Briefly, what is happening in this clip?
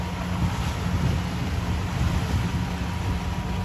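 Motorboat engine running steadily under way, a low drone with a thin steady whine above it, with wind buffeting the microphone.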